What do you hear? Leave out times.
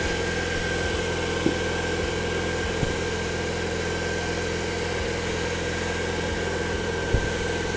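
A steady engine hum at idle, with a few light knocks.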